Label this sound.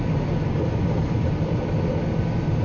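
truck engine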